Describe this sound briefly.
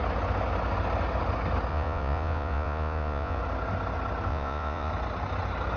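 Diesel engine of a 2015 Mack CHU613 truck idling steadily. It grows louder as it goes.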